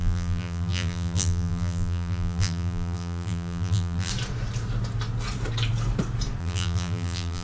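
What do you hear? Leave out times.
Cooked crayfish being cracked and peeled by hand and eaten: many short crackles of shell and wet sucking and squishing sounds, over a steady low hum.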